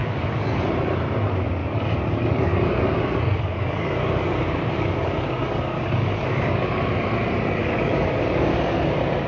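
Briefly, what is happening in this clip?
Motorcycle running steadily on the road.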